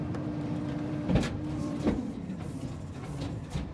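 Rear-loader garbage truck's hydraulic packer running with a steady hum as it crushes a couch, with two sharp cracks about a second and a half and two seconds in as the couch frame breaks; the hum then drops away.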